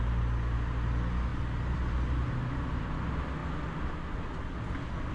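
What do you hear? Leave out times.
Volvo HGV's diesel engine pulling steadily up a steep hill under load, with road and wind noise.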